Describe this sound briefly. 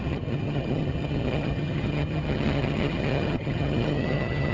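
Paraglider flight: a loud, steady rush of airflow buffeting the microphone.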